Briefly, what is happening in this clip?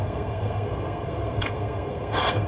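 Kitchenware being handled at the stove.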